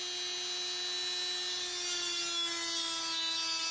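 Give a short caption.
Small electric power tool running continuously with a steady whine, its pitch sagging slightly a few times as it bears on tulsi wood.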